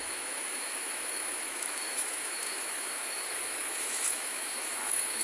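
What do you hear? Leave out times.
Insects buzzing in a faint, steady, high-pitched drone that grows slowly louder.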